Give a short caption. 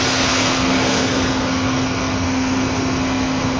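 Steady hum from a panda cam's audio feed: one strong low-pitched tone and fainter steady tones over a constant hiss.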